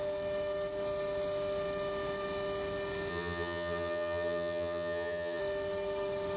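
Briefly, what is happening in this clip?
Philicam F4 1325 CNC router running: a steady machine whine with several held tones over a hiss of dust extraction as the head works along a panel.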